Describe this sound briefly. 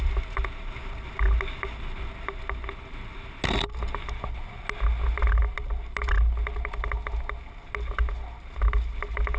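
Wind buffeting and rumbling on a helmet camera as a mountain bike descends a rocky dirt trail at speed, with constant rattling and clicking from the bike and its tyres over loose stones.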